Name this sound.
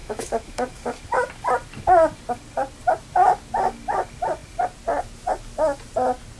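puppy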